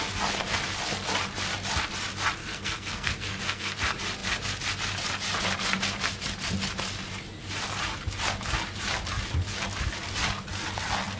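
Fingers scrubbing shampoo lather through wet hair and scalp in fast, even rubbing strokes, about four or five a second, with a brief lull about seven seconds in.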